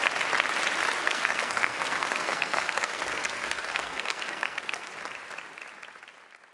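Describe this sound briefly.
Audience applauding in a hall.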